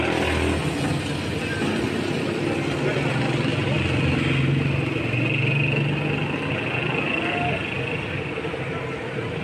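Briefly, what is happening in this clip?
Busy street noise: traffic running past, with car horns tooting a few times.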